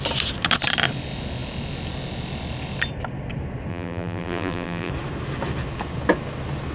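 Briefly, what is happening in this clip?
Handling noise as a camera is moved in close.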